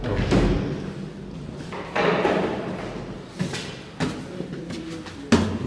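Footsteps and knocks climbing hard stone stairs: a series of irregular thumps, roughly one a second.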